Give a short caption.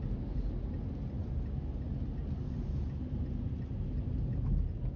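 Car driving on a wet highway, heard from inside the cabin.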